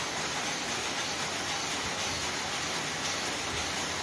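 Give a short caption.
Steady, even rushing noise of running workshop machinery, with no distinct tone, rhythm or change.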